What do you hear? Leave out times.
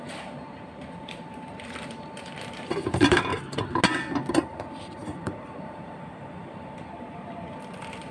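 Plastic instant-noodle packet crinkling in repeated rustling bursts as it is handled and opened, over a steady faint hum.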